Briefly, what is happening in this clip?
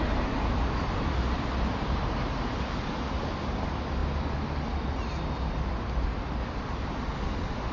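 Steady city road traffic: cars and buses passing on a busy avenue, a continuous low engine-and-tyre rumble.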